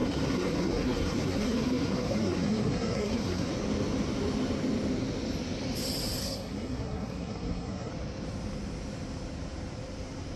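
Passenger coaches of an express train rolling past as the train pulls into the station and slows, with a faint steady hum. The sound slowly fades as the end of the train goes by, with a short hiss about five and a half seconds in.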